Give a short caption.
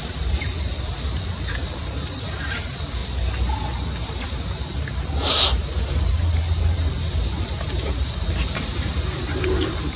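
Steady high-pitched insect chorus, a continuous pulsing buzz.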